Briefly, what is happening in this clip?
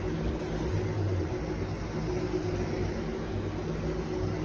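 Hot-water carpet extraction: the cleaning wand spraying and sucking water back out of the carpet, with the extractor's vacuum running as a steady rushing drone and a steady hum under it.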